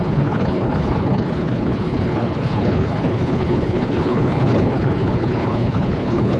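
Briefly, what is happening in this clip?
Joris en de Draak wooden racing roller coaster train running along its track: a loud, steady rattle and rumble of the wheels and cars heard from on board.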